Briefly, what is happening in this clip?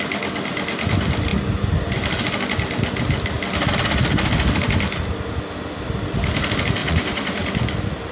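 Sewing machine stitching through layered fabric in three runs of fast, even stitching, stopping briefly between them as the cloth is turned around a curved seam.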